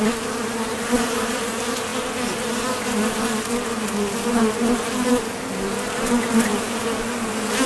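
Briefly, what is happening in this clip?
Honey bees buzzing in a steady, many-voiced low hum, with louder buzzes now and then as single bees fly close while coming and going.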